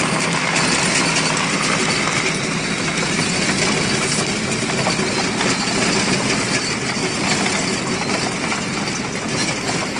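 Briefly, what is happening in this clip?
Vehicle driving on a dirt and gravel road, heard from inside the cab: a steady engine hum and road noise, with many small clicks and knocks from the tyres on the rough surface.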